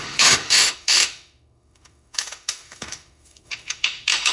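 Ratchet wrench with a 13 mm socket loosening the engine ground strap nut: a few quick ratcheting strokes, then a short pause and a run of lighter, irregular metal clicks.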